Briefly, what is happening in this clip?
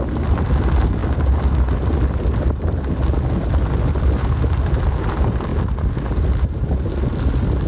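Heavy, steady wind buffeting on the microphone with a deep rumble, as of a camera held out of a moving vehicle.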